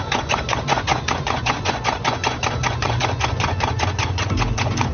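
Two raw eggs being beaten fast with a metal spoon in a steel mug: rapid, even clinking of the spoon against the mug, about seven or eight strikes a second, over a steady low hum.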